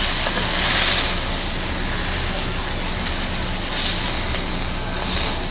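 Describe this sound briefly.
Blackened snook fillets sizzling steadily in a hot frying pan, the pan still hot just after the stove is switched off.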